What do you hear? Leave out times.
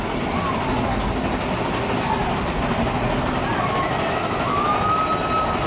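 Mine-train roller coaster cars rolling along the track with a steady rumble and clatter, their wheels squealing on and off.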